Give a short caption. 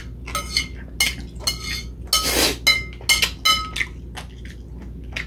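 A person chewing close to the microphone.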